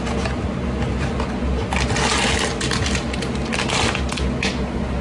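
Small cardboard box being opened by hand: scattered clicks and rustles of the flaps and paper packaging, with a sharper snap about four seconds in.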